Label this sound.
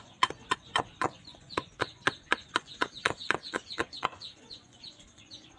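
angle grinder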